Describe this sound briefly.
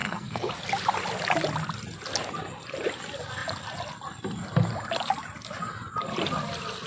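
Shallow water splashing and sloshing in irregular bursts, as of someone wading through flooded ground.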